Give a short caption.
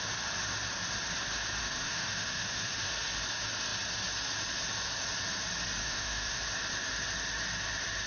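8 kW fiber laser cutting through 25 mm aluminium plate: a loud, steady hiss of the assist gas jetting through the cut.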